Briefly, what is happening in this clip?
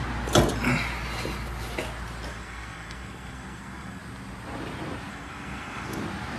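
Dodge Neon SRT-4's hood being lowered and shut.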